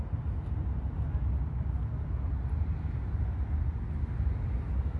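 Wind buffeting the phone microphone outdoors, a steady low rumble over faint background noise.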